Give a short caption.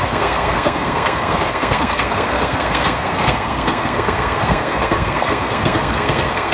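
Indian Railways passenger trains running side by side on parallel tracks: a loud, steady rumble and rattle of coach wheels on the rails, with occasional faint clicks over the joints.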